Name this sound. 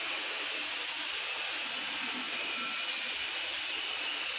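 hiss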